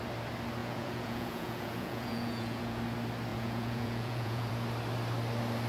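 Commuter train's rooftop air-conditioning units running: a steady low hum with fan rush over an even hiss.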